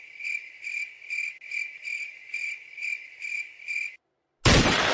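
Cricket chirping at an even pace, about two and a half chirps a second at one steady pitch, stopping about four seconds in. After a brief silence, a sudden loud burst of noise starts near the end.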